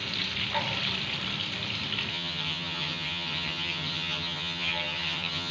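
Beef gola kababs sizzling steadily as they shallow-fry in a little oil in a nonstick pan on low flame. A couple of faint knocks come from the metal tongs turning them.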